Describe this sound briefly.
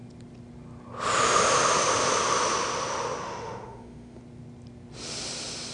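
A person's slow, deep breaths picked up close by the microphone while holding a stretch: three long breaths.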